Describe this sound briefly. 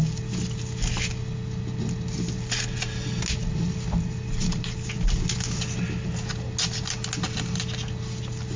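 Trading cards handled by gloved hands, sliding and scraping against each other.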